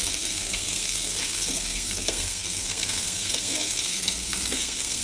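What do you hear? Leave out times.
Puti fish (small barbs) frying in hot oil in a pan.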